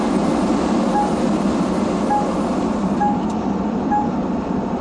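Short, single-pitched beeps about once a second from a semi-truck's in-cab warning alert, over the steady running noise of the truck on the highway heard from inside the cab.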